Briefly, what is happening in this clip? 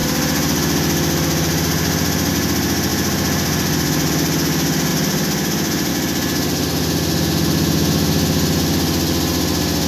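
Belt-driven piston air compressor running steadily.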